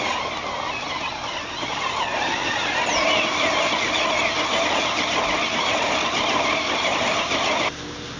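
Six-wheeled robot driving across a lawn: its electric planetary gear motors run and its tyres churn through the grass in a steady rushing noise. The sound drops away sharply about eight seconds in.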